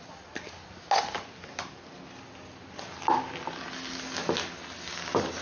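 Paintbrush stirring a wet mortar-and-PVA-glue slurry in a plastic tub, with four sharp knocks against the plastic. The loudest knock comes about three seconds in.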